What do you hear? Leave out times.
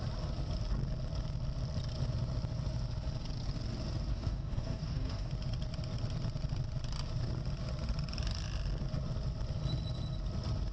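Harley-Davidson Road King's V-twin engine running steadily as it rides slowly in a large pack of motorcycles, a continuous low rumble from its own and the surrounding bikes' engines.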